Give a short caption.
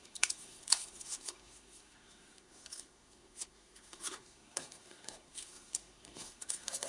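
Thin metal cutting dies and die-cut cardstock being handled on an acrylic cutting plate as the cut pieces are poked out with a pick.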